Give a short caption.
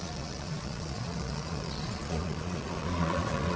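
Street traffic.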